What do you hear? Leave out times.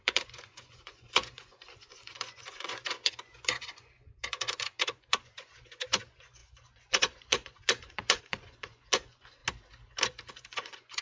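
Bursts of quick, light clicks and tapping mixed with scraping, from hands and a screwdriver working small parts on the opened all-in-one computer's metal chassis, with short pauses between.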